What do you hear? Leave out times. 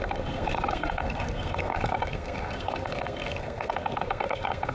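Electric kick scooter riding along: a steady rumble of wind and tyres on pavement, with repeated bursts of rapid rattling from the scooter and its handlebar-mounted gear over bumps.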